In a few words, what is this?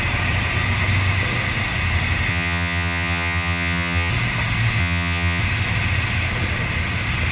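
TIG welder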